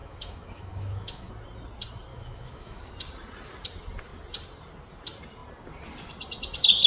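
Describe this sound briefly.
Birds calling.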